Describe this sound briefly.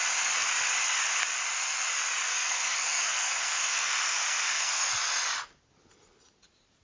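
Battery-operated Flafster electric pepper grinder's motor running and grinding peppercorns on a coarse setting.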